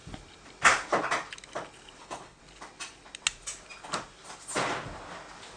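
Plastic tunnel mouse trap with a spring wire loop being handled and set: a series of sharp plastic clicks and knocks from its mechanism, the loudest about a second in.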